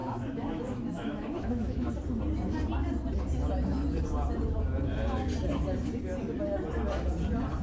Oststadt, Hannover, Deutschland - reimanns eck
reimanns eck, lister meile 26, 30161 hannover